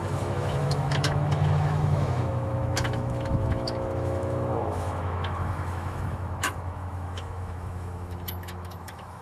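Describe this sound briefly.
An engine runs steadily, its pitch shifting a couple of times early on.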